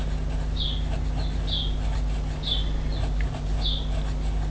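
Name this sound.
pencil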